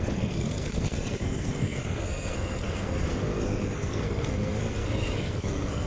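Riding noise of a Honda Scoopy scooter on the move: a steady rush of wind on the microphone and road noise, heaviest in the low end.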